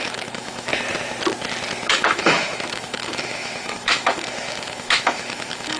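Several sharp, short knocks, mostly in close pairs about a second or two apart, over a faint steady room hiss.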